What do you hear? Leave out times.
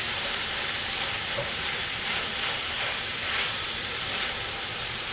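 Pork and cabbage filling sizzling in a cast iron skillet while a metal spoon stirs it, with clinks and scrapes of the spoon against the iron.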